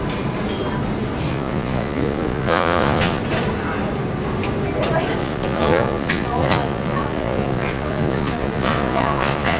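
Busy gym ambience: indistinct background voices with scattered knocks and clanks, the loudest about two and a half seconds in.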